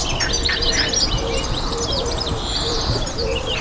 Sound effects > Animals
PORTUGAL MORNING LAKE 5
Some recordings made around sunrise closer to a lake near a forest. Frogs and birds can be heard, Unprocessed recordings made with Zoom recorder